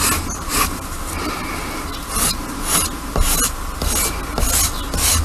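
Coloured pencil sketching on paper: quick, irregular scratchy strokes, several a second, as light draft lines are laid down.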